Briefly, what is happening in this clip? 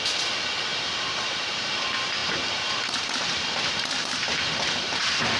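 Steady noise of mattress-factory machinery, with a handheld pneumatic stapler firing repeated sharp clicks as the fabric cover is fastened to the mattress.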